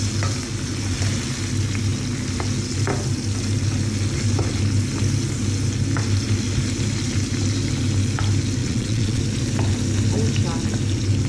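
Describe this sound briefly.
Asparagus and red onion sizzling in hot oil in a pan, with scattered sharp knocks of a utensil against the pan as the vegetables are stirred.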